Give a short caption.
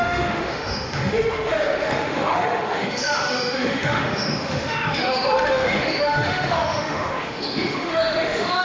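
Basketball dribbled on a hardwood gym floor, with sneakers squeaking and indistinct voices of players and spectators, all echoing in a large gym.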